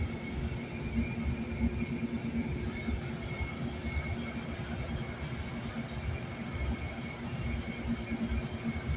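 Road and engine noise heard inside a car moving at highway speed: a steady low rumble with a constant hum.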